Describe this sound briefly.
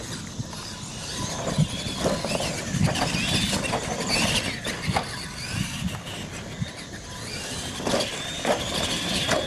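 Two radio-controlled monster trucks racing side by side on dirt: the motors and gears whine, rising and falling in pitch as the drivers throttle, with repeated thumps as the trucks hit and land off the ramps.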